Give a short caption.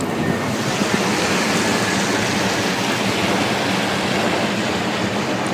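Steady wind rushing over a phone's microphone, an even hiss with no rhythm.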